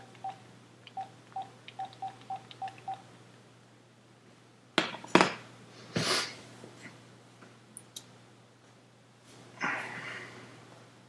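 Mobile phone keypad beeping as a number is dialled: about ten short beeps of one pitch over three seconds. A few loud knocks follow around the middle, then a softer rustle.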